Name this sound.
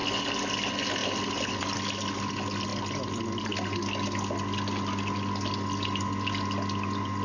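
draining water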